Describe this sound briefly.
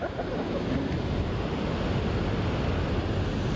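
Wind buffeting the microphone outdoors: a loud, steady rushing noise, heaviest and most flickering in the low end, that drowns out everything else.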